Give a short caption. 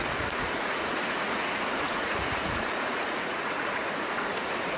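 Steady rushing of a river or stream's flowing water.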